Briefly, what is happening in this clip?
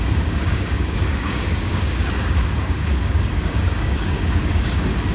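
Freight train cars rolling past at close range, a steady heavy rumble of wheels on rail with a couple of sharp clanks.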